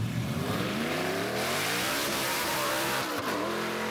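Audi B8 A4 2.0T TFSI turbocharged four-cylinder with a JHM 3-inch performance exhaust, accelerating hard. The pitch climbs, dips briefly at a gear change about three and a half seconds in, climbs again, then cuts off suddenly.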